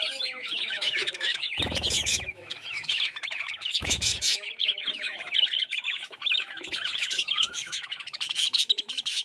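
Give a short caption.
A flock of budgerigars chattering, with dense, continuous high chirps and squawks. A few bursts of low noise cut in.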